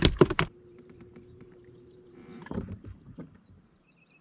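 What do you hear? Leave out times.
Birds chirping and singing throughout, with a few sharp knocks and two short spells of a steady low hum.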